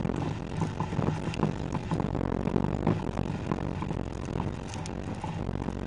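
Skoda Octavia (1U) TDI driving over a rough forest dirt track, heard close to the front wheel: a steady low rumble of tyre and running gear with frequent small knocks and clicks as the suspension works over the uneven ground.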